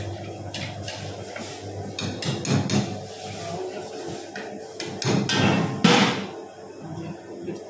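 Metal ladle knocking and scraping against a wok in a series of clanks, loudest about five and a half seconds in, over a steady background hum.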